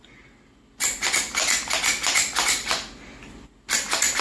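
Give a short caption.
Hand-pressed plastic garlic and vegetable chopper pumped over and over with a pepper inside, its blades spinning.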